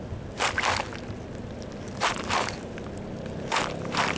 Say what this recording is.
Sound effects > Objects / House appliances
Bolsa plastico mojada Honduras
La Tigra was the first national park in Honduras (established in 1980) and provides over 30% of the drinking water for Tegucigalpa.
plastic, park, wet, bag, Honduras, PERCUSIVE